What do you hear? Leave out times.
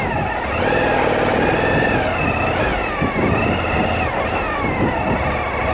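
Motorcycle engine revving up and down again and again while being ridden, over a steady rushing noise.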